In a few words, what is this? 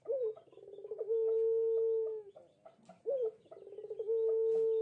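dove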